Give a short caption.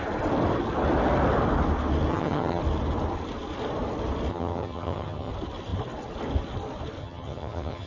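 City road traffic heard from a moving bicycle: a steady rumble that swells several times as vehicles pass.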